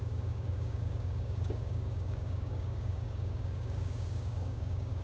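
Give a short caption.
Tugboat's diesel engines running steadily with the propeller working, a low even drone.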